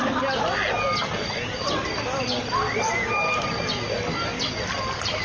ambience at river Drava, lovely place, early sunday evening.